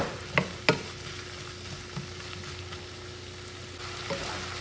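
Diced salami and peppers sizzling in a frying pan as the salami browns. A wooden spoon stirs them, knocking against the pan four times in the first second, then the sizzle goes on steadily.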